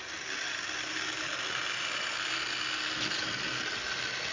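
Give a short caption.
H0-scale model trains running along the track: the rolling sound of wheels on rails and the running of the locomotive motors.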